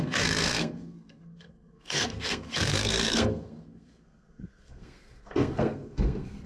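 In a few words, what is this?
power drill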